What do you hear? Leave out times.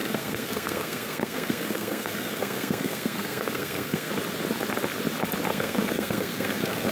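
Steady heavy monsoon rain falling on forest trees: an even hiss of countless raindrops, dotted with many small, sharp drop taps.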